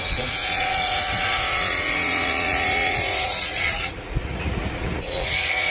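A spectacle lens being ground by hand against the wheel of an optician's motor-driven hand edger: a loud rasping grind with a squealing edge over a steady motor hum. The grind eases off for about a second, about three and a half seconds in, then resumes.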